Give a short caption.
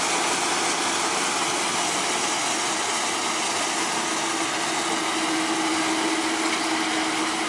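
Kubota DC-35 rice combine harvester's diesel engine running.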